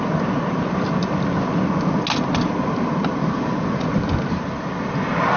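Steady engine and road noise inside a moving mid-size pickup truck's cab, with a sharp click about two seconds in.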